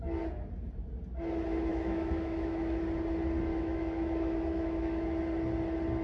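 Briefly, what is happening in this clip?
Nathan Airchime K5LA five-chime train horn heard from inside the passenger car, over the low rumble of the moving train.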